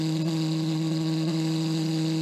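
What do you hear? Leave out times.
Homemade gasoline-fuelled valveless pulsejet (thermojet) running.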